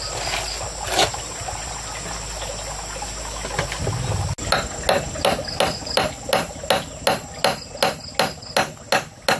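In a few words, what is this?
chopping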